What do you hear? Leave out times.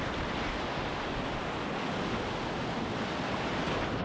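Loud, steady rush of whitewater rapids on a mountain river.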